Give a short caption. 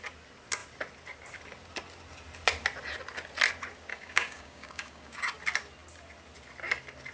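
A rubber balloon being stretched over the rim of a cut-down aluminium drink can by hand: irregular light clicks, taps and crinkles of the thin aluminium and rubber under the fingers.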